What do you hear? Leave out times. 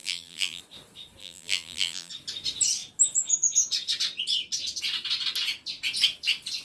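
A flock of small caged songbirds in an aviary chirping and twittering together, a dense, unbroken chorus of rapid high chirps.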